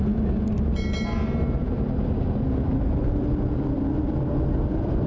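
River-crossing cable lift carrying an open cabin along its cable: a steady, loud rumbling drone that slowly rises in pitch as the ride gets under way, with a few clicks about half a second in and a brief metallic squeal soon after.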